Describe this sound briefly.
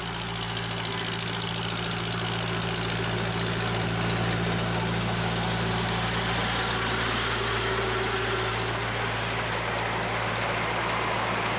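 Miniature railway train approaching and passing.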